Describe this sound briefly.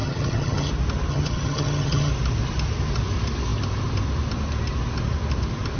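Steady engine and road rumble heard inside the cabin of a moving vehicle.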